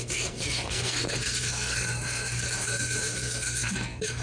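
A hand rubbing and pressing fine holographic glitter flat onto a glue-coated tumbler: a continuous soft, scratchy rubbing with a few faint ticks, easing briefly near the end.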